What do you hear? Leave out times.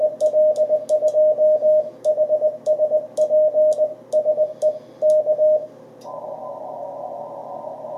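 Morse code (CW) on an amateur radio transceiver on the 40 m band: one steady tone keyed on and off in dots and dashes, with light clicks from the Morse key.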